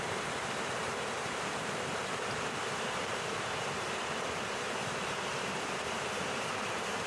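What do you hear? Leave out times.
Small waterfall running.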